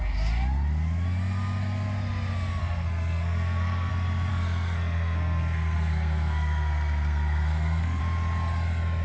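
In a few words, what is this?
dump truck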